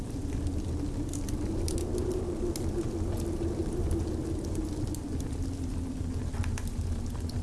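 Steady low rumbling noise with a slowly wavering hum in it and scattered sharp crackles.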